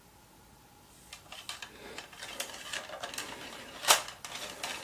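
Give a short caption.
Cleaning rod being run down an SKS rifle's bore and out through its open action, proving the barrel clear. Light clinking and scraping of metal.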